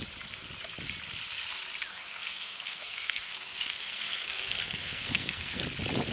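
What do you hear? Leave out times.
Fish frying in hot oil in a pan, a steady sizzle, with a few light clicks of a utensil against the pan.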